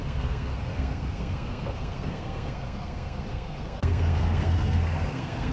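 Engine and road noise from inside an open-sided passenger vehicle while it drives: a steady low rumble with wind and traffic noise. It gets louder about four seconds in.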